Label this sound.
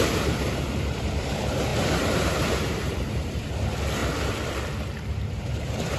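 waves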